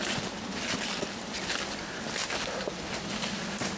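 Footsteps in rubber boots pushing through dense undergrowth, with leaves and stems brushing and twigs crackling in irregular bursts.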